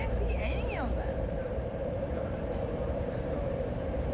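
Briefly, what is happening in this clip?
Metro train running, heard from inside the car.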